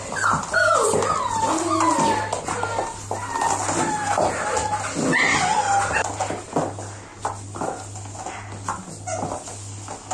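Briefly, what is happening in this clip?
Corgi puppies tugging at toys, giving high, gliding whines and yips.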